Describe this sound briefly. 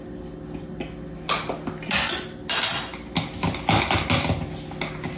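A plastic shaker of grated parmesan cheese tapped and shaken over a blender jar.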